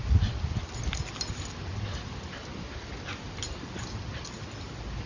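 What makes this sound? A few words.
dog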